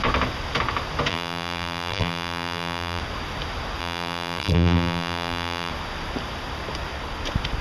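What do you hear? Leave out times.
A car bonnet slammed shut on a Vauxhall Corsa.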